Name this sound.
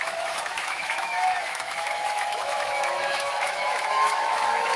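race car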